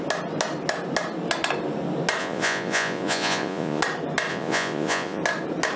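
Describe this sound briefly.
Hand hammer forging a red-hot 5160 leaf-spring steel Bowie blade on a steel anvil.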